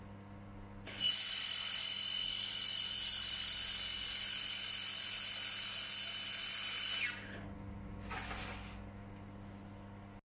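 A 1,500 W handheld fiber laser welder running a seam weld on about 2.6 mm carbon steel: a loud steady hiss with a high whine, starting about a second in and cutting off sharply about six seconds later, then a brief fainter hiss about a second after. A low steady hum runs underneath.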